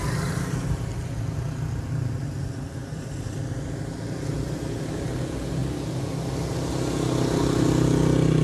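Small motorcycle engines running as the bikes pass along a road, the engine sound growing louder over the last few seconds. The sound cuts off abruptly about eight seconds in.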